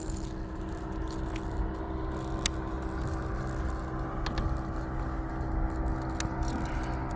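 Steady hum of a battery-powered electric kayak motor, with a few sharp clicks and light rattling from a hardbody lure's hooks as a small redfin is unhooked.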